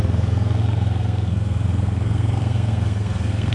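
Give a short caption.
Snowmobile engine running steadily under way.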